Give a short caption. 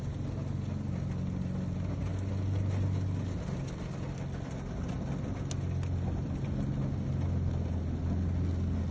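Steady low rumble of a car, heard from inside the cabin as it drives along a flooded street.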